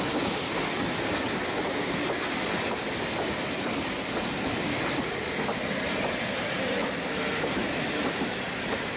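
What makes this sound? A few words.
steam train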